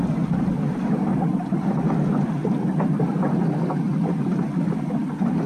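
Double-bladed kayak paddle stroking through creek water, with small splashes and drips over a steady low rushing noise.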